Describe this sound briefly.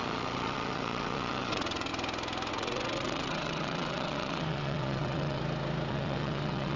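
Two-wheel walk-behind tractor's small gasoline engine running steadily under load as it works a garden bed.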